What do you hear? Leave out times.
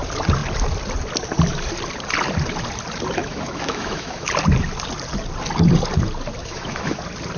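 Kayak being paddled: paddle blades dipping and splashing and water lapping against the hull in an irregular run of short splashes and knocks, a few of them louder.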